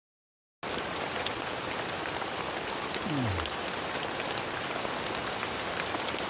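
Heavy rain pouring steadily on a woodland shelter of branches and leaves, heard from inside, with scattered drops ticking close by. It starts abruptly about a second in, after silence.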